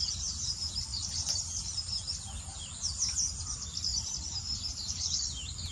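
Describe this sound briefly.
Birds chirping, many short high chirps that come and go, over a steady high-pitched drone of crickets or other insects, with a faint low rumble underneath.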